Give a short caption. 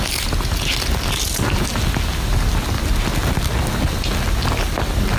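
A few short high vocal sounds.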